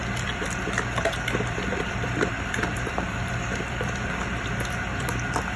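Great Pyrenees dog eating dry kibble off a tile floor: small irregular clicks and crunches as it picks up and chews the pieces, over a steady low hum.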